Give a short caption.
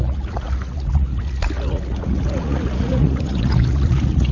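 Sea kayak paddling: paddle strokes and water splashing and lapping against the kayak hull, picked up by a camera on the deck, with wind on the microphone.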